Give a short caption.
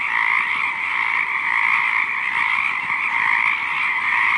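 Dense, steady chorus of frogs from the surrounding swamp, pulsing continuously without a break.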